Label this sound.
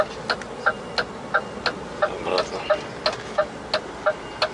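turn signal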